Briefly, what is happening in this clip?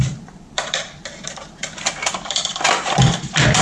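Sheet-metal case of a vintage electric blanket warmer being worked off its heavy transformer chassis by hand.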